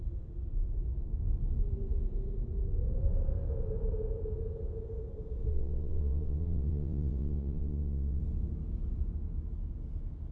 Soundscapes > Other
Dark ambient 2
Here's another sound I made by blowing on the mic, whistling, and rubbing cloth on the mic. It sounds like it could be from a cave or in a sewer. You can use this for what ever you want. Tell me if you use it for something.